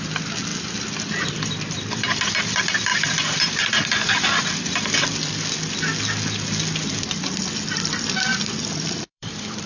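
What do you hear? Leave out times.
Egg and climbing wattle (cha-om) batter sizzling and frying in hot oil in a frying pan, with metal spatula scrapes and clicks against the pan.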